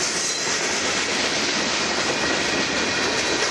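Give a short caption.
Freight cars of a Union Pacific manifest train rolling past close by.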